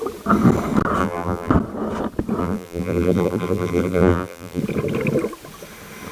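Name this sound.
underwater water noise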